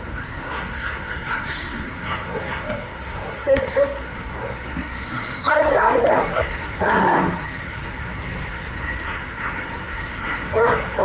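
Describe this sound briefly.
A wolf-like dog vocalizing in rough play.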